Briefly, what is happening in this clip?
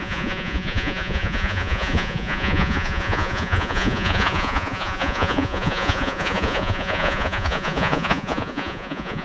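Mountain bike descending a trail of dry leaves and loose gravel: the tyres crunch and the bike rattles with many small knocks over the stones, while wind buffets the camera microphone.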